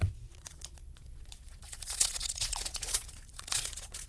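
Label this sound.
pack wrapper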